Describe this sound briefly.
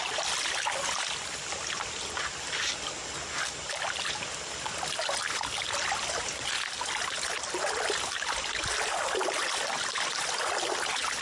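River water sloshing and splashing in repeated surges as a large gold pan is swirled and dipped at the surface, washing sand over its rim.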